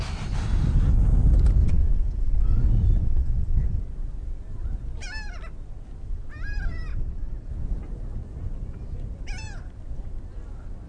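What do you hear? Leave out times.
Wind buffeting the microphone in a low rumble.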